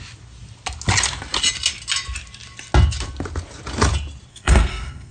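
Metal clinks and rattles from a chrome-plated ceiling fan motor housing being handled and turned over, with two heavy knocks about two and a half and four and a half seconds in.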